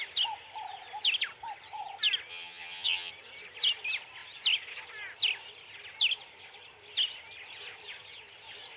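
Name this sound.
animal calls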